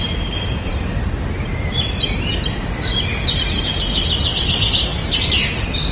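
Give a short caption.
Forest birdsong.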